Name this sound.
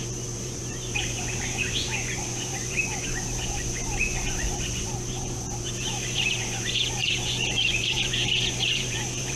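guineafowl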